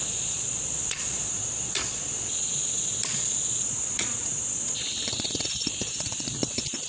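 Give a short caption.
A steady, high-pitched chorus of insects from the surrounding bush, jumping in level at edits.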